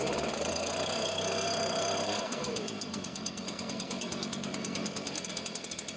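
Stihl SH 56 C-E two-stroke leaf blower engine running just after a cold start, at a steady fast idle. About two seconds in, its speed drops to a lower, rougher idle with a rapid, even pulse.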